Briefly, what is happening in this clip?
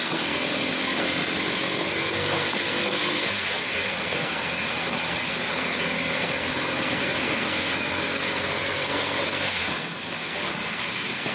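Small motorcycle engine running under way, with wind and road noise.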